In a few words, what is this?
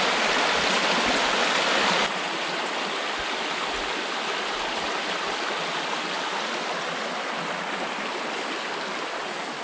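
stream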